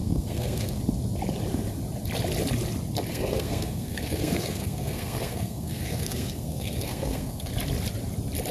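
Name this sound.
wading water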